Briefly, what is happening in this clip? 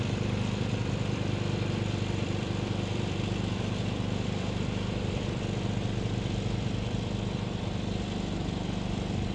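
Husqvarna Rider riding mower's engine running steadily under load as it cuts tall, rough grass and weeds with the deck at maximum height.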